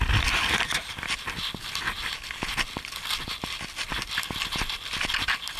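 A dog panting close by, over snowshoe footsteps crunching in snow. There is a thump about half a second in.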